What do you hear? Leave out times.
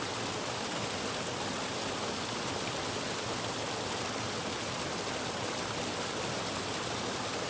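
A small waterfall pouring over rocks into a pool: a steady, unbroken rush of splashing water.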